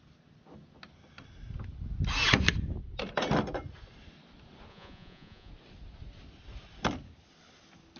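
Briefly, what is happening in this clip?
Cordless Ryobi 18V AirStrike brad nailer driving brads into wood.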